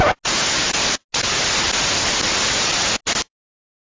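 Static hiss in stretches with short dropouts, like an untuned TV, cutting off suddenly about three and a half seconds in.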